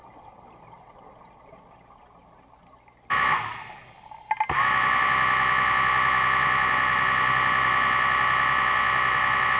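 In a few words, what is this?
buzzing drone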